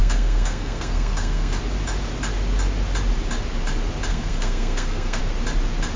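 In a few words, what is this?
ticking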